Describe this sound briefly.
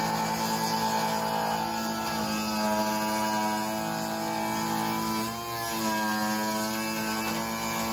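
Woodworking moulding machine with a spinning cutter head: it hums steadily while running free.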